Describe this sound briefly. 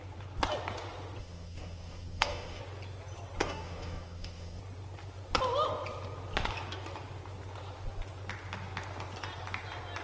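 Badminton rally.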